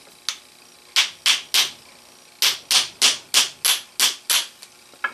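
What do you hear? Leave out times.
Copper hammer tapping on the steel pin of a push-button indicator base to drive out a rust-seized, oil-soaked part. Sharp metal taps come in short groups.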